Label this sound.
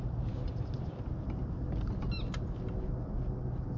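bird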